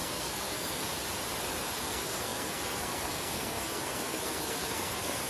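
Steady rush of the Triberg waterfalls, water cascading over mossy rocks.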